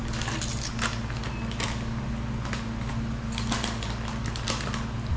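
Plastic snack packet crinkling and rustling as it is handled in short bursts, over a steady low hum.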